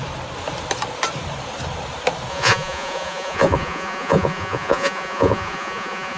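Wooden spoon stirring fried rice in a frying pan, then scooping it into a wooden bowl: light scrapes and clicks, then about five sharp knocks of the spoon against the pan and bowl in the second half.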